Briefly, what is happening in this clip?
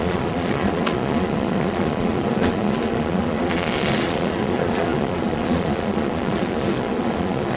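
Steady, low, rumbling mechanical room hum, like a ventilation or projector fan, with a few small clicks scattered through it.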